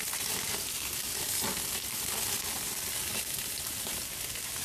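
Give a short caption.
Steaks sizzling on the grate of a propane grill.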